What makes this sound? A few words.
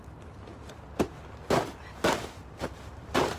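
roofing sheet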